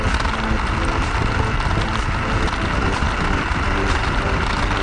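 A 3D-printed OpenRC F1 RC car driving on a concrete path, heard from its onboard camera: a steady electric drive whine and tyre rolling noise over a low rumble of wind on the microphone.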